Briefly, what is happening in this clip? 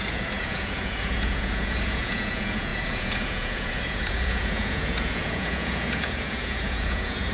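Rockwell lathe running under power, its headstock gears turning with a steady mechanical hum and low rumble, with scattered faint ticks.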